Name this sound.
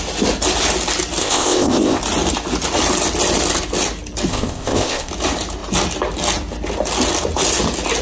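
crinkling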